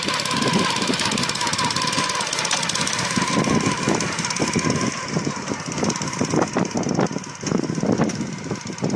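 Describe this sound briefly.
Walk-behind core lawn aerator running.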